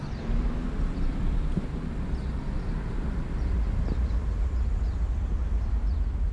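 Steady low rumble of wind buffeting the microphone on a moving bicycle.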